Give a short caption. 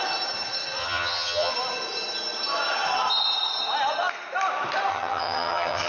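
A basketball bouncing on a hardwood gym floor in a large, reverberant hall, with players' voices calling out and short high squeaks throughout.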